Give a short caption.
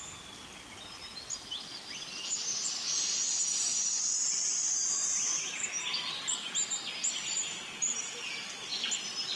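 Morning chorus of many small birds chirping and twittering.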